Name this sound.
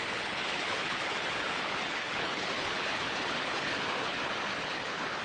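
water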